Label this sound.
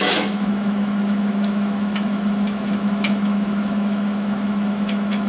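handling noise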